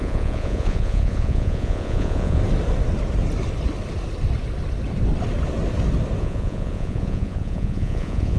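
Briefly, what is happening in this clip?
Wind buffeting the microphone as a steady low rumble, over small waves washing against shoreline rocks.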